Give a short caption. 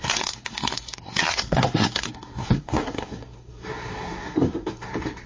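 Cardboard trading-card hobby box and its packaging handled and opened by hand.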